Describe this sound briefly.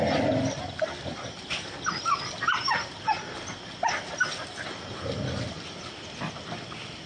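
Several dogs playing and chasing.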